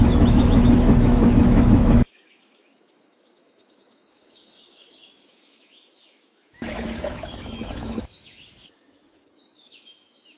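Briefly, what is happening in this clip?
Small birds chirping and trilling throughout.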